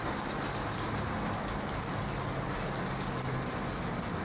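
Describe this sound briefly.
Steady rain falling on leaves and water, an even hiss dotted with many small drop ticks.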